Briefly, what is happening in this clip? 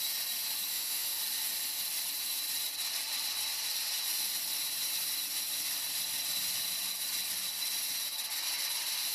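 Vertical band saw ripping a wooden log slab lengthwise: a steady high hiss of the blade cutting through the wood.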